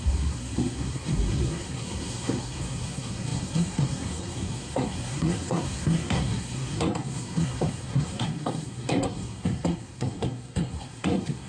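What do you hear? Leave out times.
Minced pork sizzling in a large steel wok over a gas burner, stirred and scraped with a metal ladle.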